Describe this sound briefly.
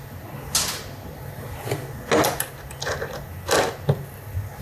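Pliers working safety wire at a motorcycle tank-cover mount: a handful of short, light clicks and ticks, spaced irregularly with quiet gaps between them.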